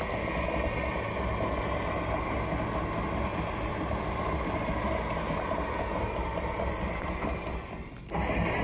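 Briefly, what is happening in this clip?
Sailing yacht's engine running steadily at low revs while the boat lies at anchor.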